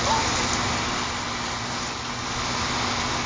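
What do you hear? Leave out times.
Golden retriever barking.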